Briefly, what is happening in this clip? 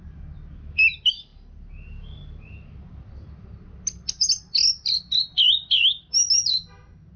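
Orange-headed thrush singing.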